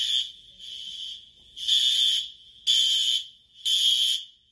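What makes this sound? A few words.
fire alarm horn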